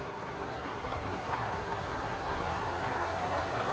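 Scania truck's diesel engine running steadily and slowly growing louder, after a brief click at the very start.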